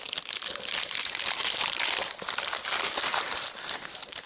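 Clear plastic packaging crinkling and crackling in irregular spurts as it is handled by hand.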